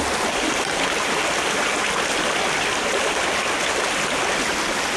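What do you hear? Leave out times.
Steady rush of flowing stream water, with a few sharp clicks.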